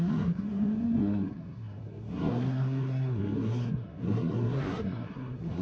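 Grave Digger monster truck's supercharged V8 revving hard in repeated bursts, the pitch climbing and falling back several times as the truck spins donuts in dirt.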